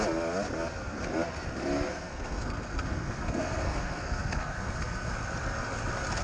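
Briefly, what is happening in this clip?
Beta 250RR two-stroke enduro motorcycle engine at race pace, its pitch rising and falling over and over as the throttle is worked and gears are shifted, over a steady low rumble of wind and ground.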